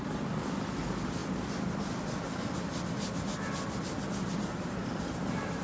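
Domestic kitten purring, a steady low rumble, while a hand rubs its fur with a soft scratchy rubbing.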